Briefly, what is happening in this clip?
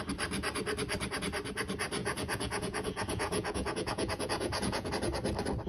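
A round metal coin-style tool scraping the coating off a scratch-off lottery ticket in rapid, even back-and-forth strokes.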